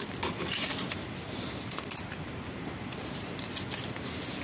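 Scattered light clicks and rattles as a screwdriver and a plastic two-gang switched socket with its wiring are handled, with a faint steady hiss behind.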